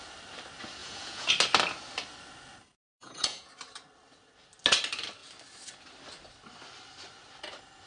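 Light metallic clinks and clatters of small metal parts and hand tools being handled at a bench vise, with one cluster about one and a half seconds in and another about four and a half seconds in.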